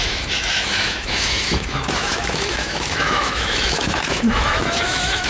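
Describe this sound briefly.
Paper envelopes and letters rustling and shuffling as they are handled, with soft scattered clicks and a man breathing.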